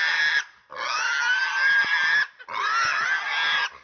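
Pig squealing: three long, high squeals of about a second each, then a short one near the end.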